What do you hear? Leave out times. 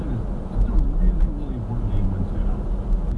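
Inside a moving car's cabin: indistinct radio talk over a steady low rumble of engine and road noise.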